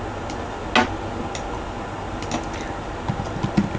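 Typing on a computer keyboard: a single click about a second in, then a run of quick key taps starting near the end.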